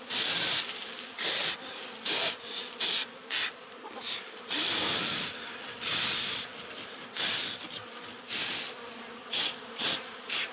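Honeybees buzzing steadily around an open hive, with short, irregular brushing and scraping strokes as a hand sweeps debris off the wooden bottom board.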